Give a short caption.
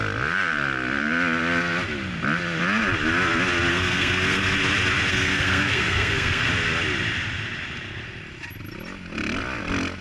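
Motocross dirt bike engine being ridden hard, its pitch rising and falling again and again as the throttle opens and closes through the gears, with a few brief lulls off the throttle. Heard close up from a helmet-mounted camera.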